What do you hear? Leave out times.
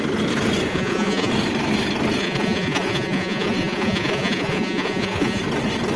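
Rice combine harvester's engine running steadily.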